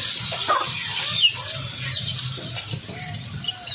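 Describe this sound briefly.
Food frying in margarine in a pan.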